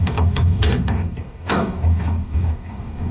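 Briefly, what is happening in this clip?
Rapid, irregular metallic clicking and rattling as the upper blade guard and rip fence of a Grizzly G0513 bandsaw are adjusted.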